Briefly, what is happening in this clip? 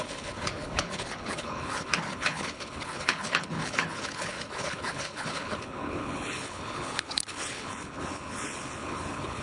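A knife blade shaving a stick of dry wood into thin curls for kindling: a run of short scraping strokes, one after another.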